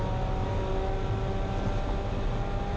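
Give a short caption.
1994 Mazda Miata's 1.8-litre four-cylinder engine pulling hard on a race track, its pitch climbing steadily.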